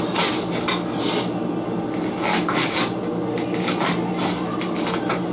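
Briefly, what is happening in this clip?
Light kitchen handling noise: scattered clicks and knocks.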